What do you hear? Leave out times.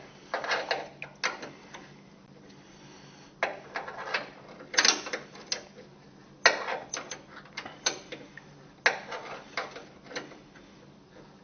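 A ratchet wrench clicking in short, irregular strokes as the nut at the top of a Massey Ferguson 240's fuel filter is tightened down, tighter than the glass sediment bowl beneath it can take.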